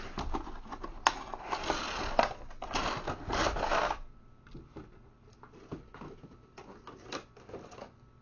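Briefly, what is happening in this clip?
Stiff clear plastic figure packaging being handled and opened: irregular crinkling, scraping and clicking.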